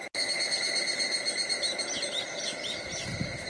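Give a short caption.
Cicadas droning steadily in a high, ringing chorus.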